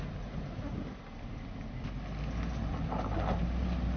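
Toyota Land Cruiser 300's engine running at low revs as the SUV crawls over rough ground in low range, the engine note growing louder from about a second in.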